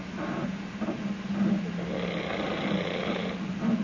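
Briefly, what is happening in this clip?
A sleeping man snoring through his open mouth.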